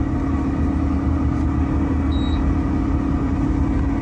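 2Good S20 air fryer oven running: its convection fan motor hums at one steady pitch over a low rumble.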